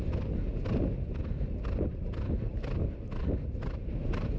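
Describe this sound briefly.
A horse galloping on grass, its hoofbeats striking in a running rhythm under a steady loud rush of wind over the microphone.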